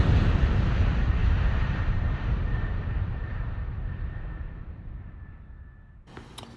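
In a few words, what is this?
airplane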